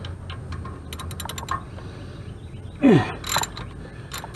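A wrench working on the 12 mm distributor hold-down bolt of a Toyota 20R engine: scattered metal clicks and a quick run of rapid clicks. About three seconds in there is a short falling creak, then two louder knocks.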